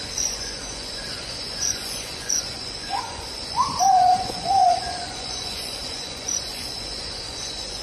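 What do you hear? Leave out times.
A bird calls in clusters of short notes, each sliding down in pitch, in several bursts of two to four notes. A steady high-pitched insect chorus runs under it.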